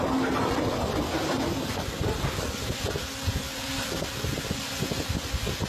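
Ship's anchor chain running away over the windlass and out through the hawse after breaking loose during anchoring: a continuous rumbling clatter of heavy steel links with irregular knocks, loudest at first, easing in the middle and with sharper knocks again near the end.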